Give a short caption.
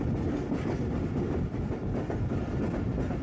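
Express passenger train's coach wheels clattering over the rail joints as the train pulls out and gathers speed, heard from an open coach doorway.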